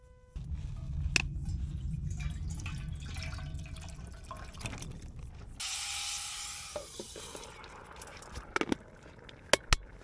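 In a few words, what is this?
liquid pouring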